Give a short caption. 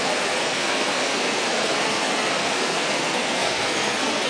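Waterfall and the stream at its foot: a loud, steady rush of falling and churning water.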